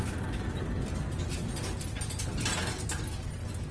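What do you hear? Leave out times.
Diesel engine of a JCB 3DX backhoe loader running steadily as it works soil, a low continuous rumble.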